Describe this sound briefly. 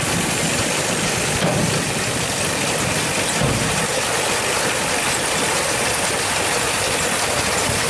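Tractor engine idling steadily.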